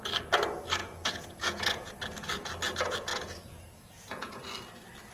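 Metal tool scraping at packed old grease in a concrete mixer's bearing housing, clearing it to get at the worn bearing: a quick run of short scraping strokes that dies down about three seconds in.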